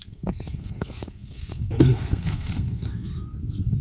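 Handling and rustling noise as a handheld camera is moved down beneath a farm wagon, with scattered small clicks and a brief low voice-like sound about two seconds in.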